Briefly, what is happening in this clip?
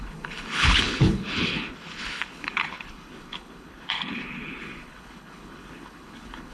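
Small clicks and rattles of a metal timing chain and plastic chain guides being handled and fitted onto an engine by hand.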